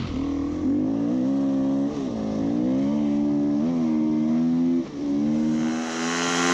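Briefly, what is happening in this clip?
Enduro motorcycle engine running hard on a dirt road, its pitch climbing and dropping back several times as it revs.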